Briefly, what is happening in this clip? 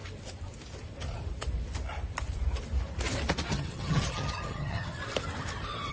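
A beaver moves about with a carrot and lettuce in its mouth, making scattered light clicks.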